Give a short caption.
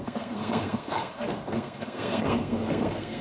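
A kitchen drawer box being slotted onto its runners in a base cabinet.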